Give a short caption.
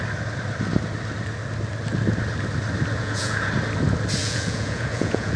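Freight train's diesel-electric locomotives approaching and passing close by.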